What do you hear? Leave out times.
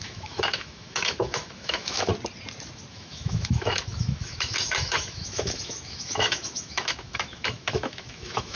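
Irregular sharp metallic clicks and clinks of a wrench and hand tools on the bearing cap bolts of a Colt Diesel differential carrier as the bolts are tightened during reassembly.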